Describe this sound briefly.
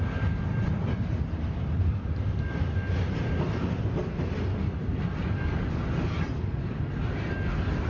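Double-stack intermodal container cars rolling past, their steel wheels rumbling steadily and clacking on the rails.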